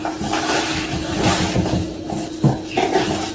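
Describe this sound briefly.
Soft rustling and light tapping of a paper carton of icing sugar as it is tipped and shaken to pour into a measuring cup, with a faint steady hum underneath.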